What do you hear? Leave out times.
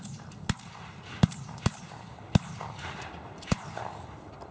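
A volley of shotgun blasts at Canada geese coming into decoys.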